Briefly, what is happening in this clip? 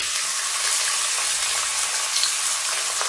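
Chopped onions sizzling in hot oil in an aluminium wok.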